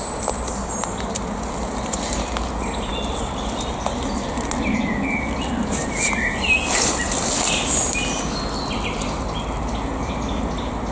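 Woodland ambience: a few short bird chirps over a steady background hiss, with clicks and rustles of leaves being handled close to the microphone, mostly about seven seconds in.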